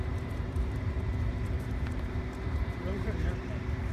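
Steady low rumble of city background noise with a thin constant hum, and faint voices or calls about three seconds in.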